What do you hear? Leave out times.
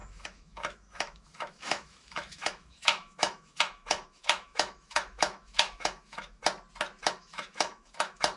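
Hand primer on a Zetor 4911 tractor's diesel fuel lift pump being worked by hand.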